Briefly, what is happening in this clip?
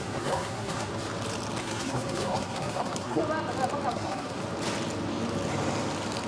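Supermarket ambience.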